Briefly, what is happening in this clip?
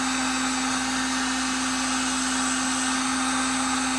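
Electric heat gun running on a steady setting, a constant fan whir and rush of hot air with a steady hum, as it heats a heat-shrink solder connector on a battery wire.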